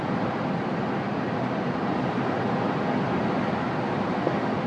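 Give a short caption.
Steady rush of air around the canopy of a glider in flight, even and unbroken.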